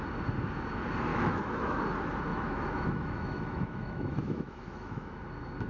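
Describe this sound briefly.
EMD GP40-2 diesel locomotive's 16-cylinder turbocharged two-stroke engine running steadily, with a steady whine over the rumble.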